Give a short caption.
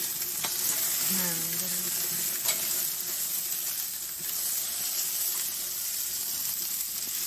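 Marinated chicken wings sizzling on the grill grate over an open fire in a barrel smoker, a steady hiss with a few sharp clicks as the skewered wings are handled.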